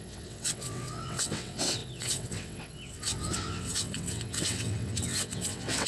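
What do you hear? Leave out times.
Green vegetable being sliced against a fixed bonti blade: about ten irregular sharp clicks of the blade cutting through and the pieces dropping.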